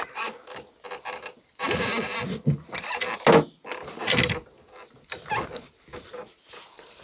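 Nylon webbing strap of a trunk-mounted bike rack being pulled tight by hand: rustling and scraping of the strap with a few sharp clicks and knocks from its hook and buckle, the loudest about three seconds in.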